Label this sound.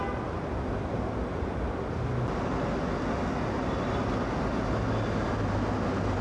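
train horn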